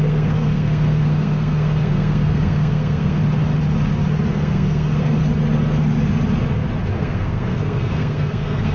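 Massey Ferguson tractor engine running steadily under load, driving a flail topper as it cuts grass, heard from inside the cab. Its low hum eases slightly about six and a half seconds in.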